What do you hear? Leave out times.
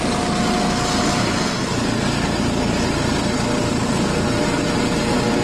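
Eurocopter EC155B helicopter running on the ground, its twin turboshaft engines and main rotor turning steadily: an even turbine whine over the rotor and engine noise.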